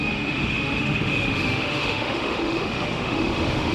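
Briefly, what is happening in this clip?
Wing roller coaster train rolling out of the station and onto the chain lift hill.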